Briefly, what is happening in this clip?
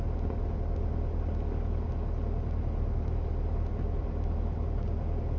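Cessna 172 Skyhawk's piston engine and propeller running steadily at low taxi power, heard from inside the cabin as a deep, even drone, before the takeoff power-up.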